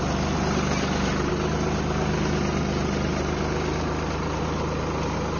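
Farm tractor engine running at a steady speed while the tractor is driven, a constant low drone.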